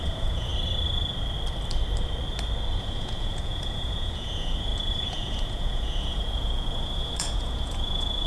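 Steady, high insect chorus of night-calling insects, wavering slightly, over a low rumble. A few sharp clicks break through, the strongest about seven seconds in.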